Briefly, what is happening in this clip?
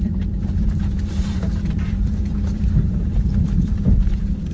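Steady low mechanical hum.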